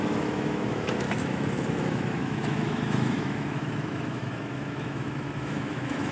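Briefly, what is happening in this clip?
Steady low rumble of distant road traffic.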